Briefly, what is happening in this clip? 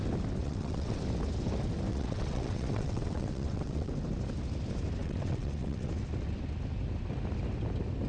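Cessna 177B Cardinal's four-cylinder Lycoming engine and propeller running at low power while the plane rolls out after landing and taxies.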